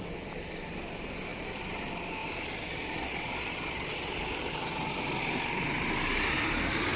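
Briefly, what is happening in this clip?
Scania K320UB bus's diesel engine pulling away, the sound building as it accelerates and goes past.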